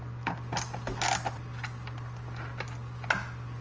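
Scattered light clicks and plastic knocks as a screw is backed out with a screwdriver and the plastic mounting plate is lifted off a Toyota Celica GT-Four folding wing mirror. There is a small cluster about a second in and one sharp click past three seconds, over a steady low hum.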